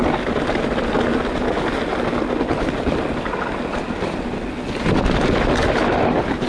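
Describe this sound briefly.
Mountain bike riding over rough trail: steady tyre rumble with many knocks and rattles from the bike, and wind on the microphone.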